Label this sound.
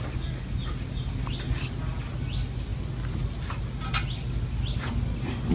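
bird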